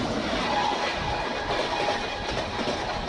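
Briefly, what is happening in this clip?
A passenger train hauled by an electric locomotive passing close on the adjacent track.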